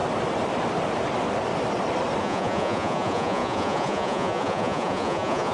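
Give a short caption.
Steady, even rushing noise that holds the same level throughout.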